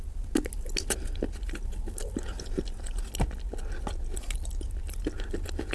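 Close-up chewing of a chunk of clay: a few sharp crunches about half a second in as it is bitten, one more later, and many small crackles as it is chewed.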